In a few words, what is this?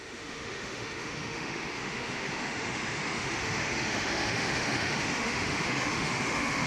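floodwater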